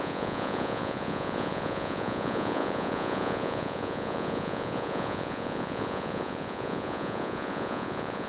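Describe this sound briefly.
Steady rush of wind and tyre noise from a car driving on a paved road, with a faint engine drone underneath that rises slightly in pitch later on.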